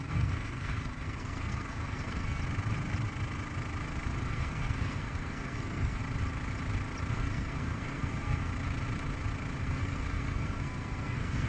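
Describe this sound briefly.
Kawasaki KLR 650's single-cylinder engine running as the motorcycle rides along a road, mixed with wind and road noise.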